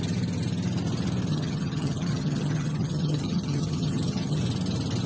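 Engine of a motorized outrigger pump boat running steadily at cruising speed, with wind and water rushing past the hull and outrigger.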